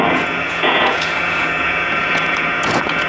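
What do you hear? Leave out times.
Large-scale garden model train cars rolling on the track with a steady clatter.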